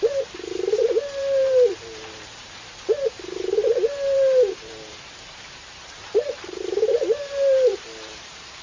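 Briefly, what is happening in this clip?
Puter pelung (a domestic ringneck dove) cooing.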